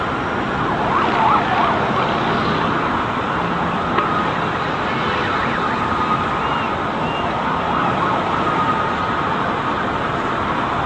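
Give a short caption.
Emergency vehicle sirens sounding over dense, steady street noise.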